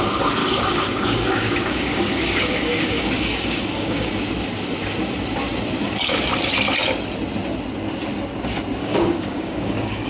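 Water being poured into an aluminium pot of basmati rice on the stove, with the loudest pour about six seconds in. A short knock comes near the end.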